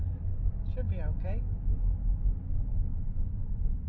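Steady low rumble of engine and road noise inside a moving car's cabin, with a brief voice about a second in.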